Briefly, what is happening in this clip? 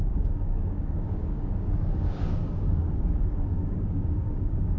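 Car engine and tyre noise heard from inside the cabin while driving, a steady low rumble.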